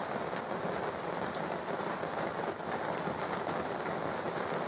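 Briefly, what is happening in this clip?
Steady rain falling.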